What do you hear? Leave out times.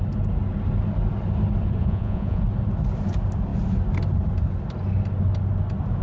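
Steady engine and road noise heard inside the cabin of a moving Mercedes-Benz SL, a low hum.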